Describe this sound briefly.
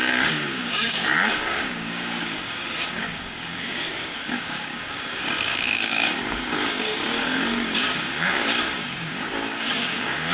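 Dirt bike engine racing, heard close up from a camera on the bike, its pitch rising and falling over and over as the throttle opens and closes through corners and straights, with sharp knocks now and then.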